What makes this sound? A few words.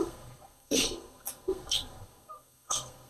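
chewing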